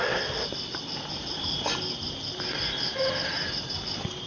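Crickets chirping faintly in an even, fast pulsing trill. A brief soft noise at the very start and a few faint clicks.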